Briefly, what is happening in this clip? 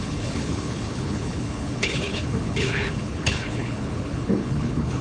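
Steady background noise of a restaurant kitchen.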